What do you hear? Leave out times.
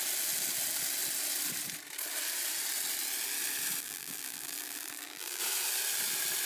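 Minibatt battery-powered hand combine running as it threshes heads of malting barley.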